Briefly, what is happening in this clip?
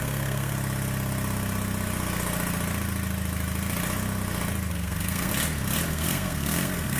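Honda V65 Sabre's 1100 cc V4 engine running just after its first start, engine speed rising and falling several times. It is not running on all cylinders.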